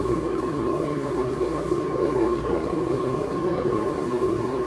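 Steady electrical or room hum with a few constant pitched tones, even throughout. No distinct marker sound stands out.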